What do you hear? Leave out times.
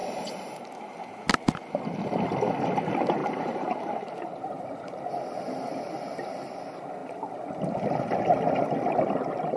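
Scuba diver breathing through a regulator, heard underwater.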